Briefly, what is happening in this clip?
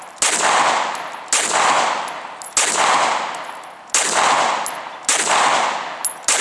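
Single semi-automatic shots from a 9mm Glock 17 in a KPOS Scout carbine chassis, each report trailing off in a long echo.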